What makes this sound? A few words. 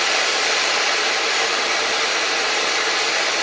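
blowtorch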